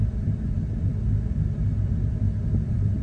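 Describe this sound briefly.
Steady low rumble inside a pickup truck's cab with the truck running, with no changes or separate events.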